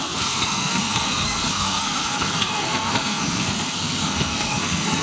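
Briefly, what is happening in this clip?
Ride-on miniature railway train running along its track, a steady rumbling and hissing running noise from the wheels and drive.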